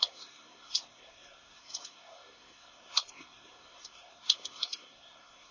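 Computer keyboard keystrokes as a command is typed: about a dozen faint, sharp key clicks at an uneven pace, with pauses of up to a second between some of them.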